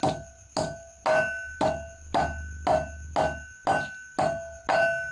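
Pestle pounding fresh herb leaves in a small mortar, about two strikes a second, each strike giving a short ringing clink from the mortar as the leaves are crushed to release their juice.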